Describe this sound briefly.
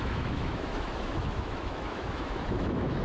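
Fast, shallow river rapids rushing over stones, a steady rush of water, with wind buffeting the microphone.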